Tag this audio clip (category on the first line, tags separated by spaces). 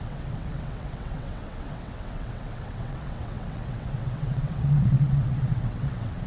Soundscapes > Nature
natural-soundscape Dendrophone artistic-intervention sound-installation weather-data soundscape data-to-sound field-recording modified-soundscape nature alice-holt-forest raspberry-pi phenological-recording